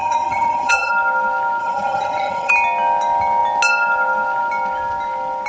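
Chimes ringing: metal tones struck every second or two, each strike leaving several clear pitches ringing on and overlapping the next.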